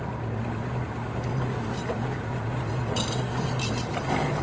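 Boat motor running steadily with wind and water noise, and a short run of clicks about three seconds in.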